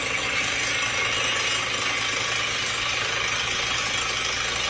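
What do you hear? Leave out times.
Truck-mounted water well drilling rig running under test: a loud, dense, noisy machine sound.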